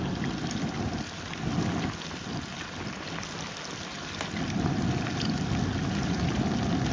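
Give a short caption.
Cornmeal-coated white perch deep frying in hot grease, with a steady sizzling and bubbling of the oil. A low rumble comes and goes underneath.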